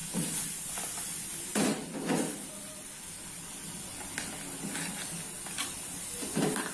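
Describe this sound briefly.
Cooking clatter as taro is set to boil: scattered knocks and clinks of a pot and utensils over a faint steady hiss.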